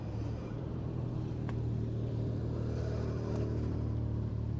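E-bike hub motor humming steadily with tyre and wind noise as the bike rides along, growing gradually louder as it gathers speed.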